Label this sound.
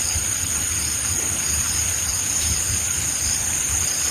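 insects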